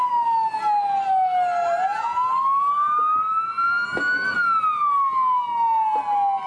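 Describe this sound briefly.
Emergency-vehicle siren in a slow wail.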